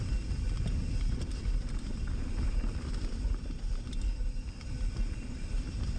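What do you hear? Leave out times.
Wind buffeting a GoPro's microphone and the tyres of a hardtail mountain bike rolling fast over a dirt and rock trail on a descent: a steady, loud low rumble with tyre noise and scattered clicks and rattles from the bike.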